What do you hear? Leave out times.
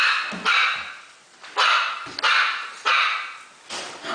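Havanese puppies barking.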